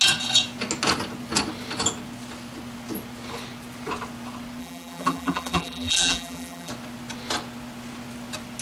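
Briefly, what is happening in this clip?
Metal parts and hand tools clicking and clinking as a mortising chisel and bit are fitted into a drill press chuck and its clamp-on mortising attachment.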